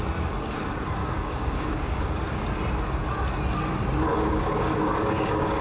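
Outdoor city ambience: a low rumble of traffic and wind noise. About four seconds in, a steady hum made of several pitches comes in and grows louder.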